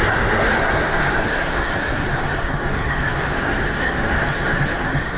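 Small sea waves washing over shoreline rocks, with wind buffeting the microphone: a steady wash of noise.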